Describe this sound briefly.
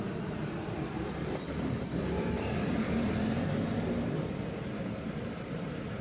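Steady background traffic and street noise.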